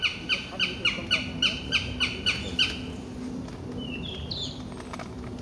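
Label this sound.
goshawk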